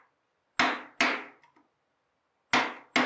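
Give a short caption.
A mallet striking a wooden-handled chisel, chopping the waste out between dovetails in a drawer board. The blows come in quick runs of two to six, with short pauses between runs.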